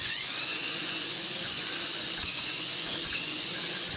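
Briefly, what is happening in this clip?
Mini 4WD car's stock motor and 11.2:1 gears whining at speed, heard from a camera riding on the car.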